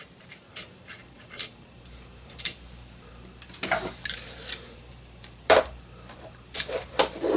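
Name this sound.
airsoft gun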